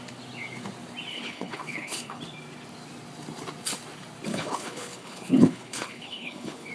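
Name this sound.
metronome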